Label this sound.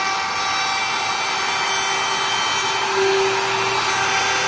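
router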